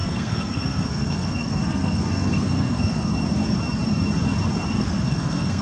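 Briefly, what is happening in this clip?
Steady outdoor background.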